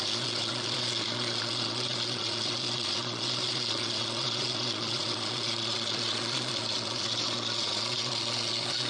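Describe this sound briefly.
Saltwater aquarium's pump running, a steady low hum under the constant rush of water current through the tank.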